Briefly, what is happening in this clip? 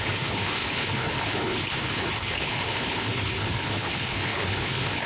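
Shrimp sauce simmering in a steel pot with a faint, steady hiss and light bubbling, and a few small clicks as it is stirred with a wooden spoon while it thickens with flour.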